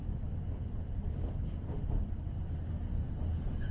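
Cabin sound of a KiHa 110 series diesel railcar: a steady low rumble of engine and running gear heard from inside the passenger car.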